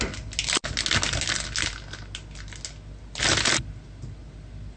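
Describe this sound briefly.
Grocery packaging handled in irregular bursts: plastic wrap and bags crinkling and rustling as items are unpacked from a cardboard delivery box.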